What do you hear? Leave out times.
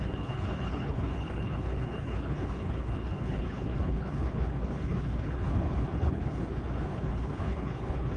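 PATH subway train rolling into its station, heard from inside the car: a steady rumble of wheels and running gear.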